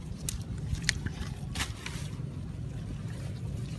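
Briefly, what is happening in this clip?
Hands digging and scooping in a muddy, water-filled hole.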